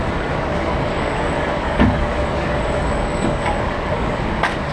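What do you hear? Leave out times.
Car body assembly line running: steady machinery noise.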